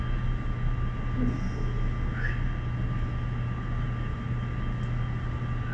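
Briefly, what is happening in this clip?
Playback over room speakers of the Apollo 8 onboard tape recording: a steady hum and hiss with a thin high tone, broken by a few brief, faint fragments of astronauts' voices.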